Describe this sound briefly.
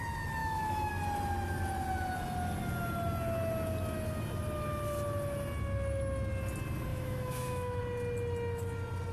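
Fire engine siren heard from inside the cab, wailing.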